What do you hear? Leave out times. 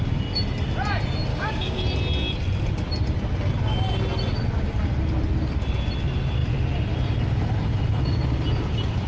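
Gridlocked street traffic of auto-rickshaws and cars, engines running in a low steady rumble, with vehicle horns honking several times and a crowd of voices talking.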